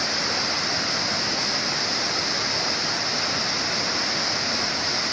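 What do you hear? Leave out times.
Rain-swollen forest river in spate, brown floodwater rushing over rapids after a day of heavy rain.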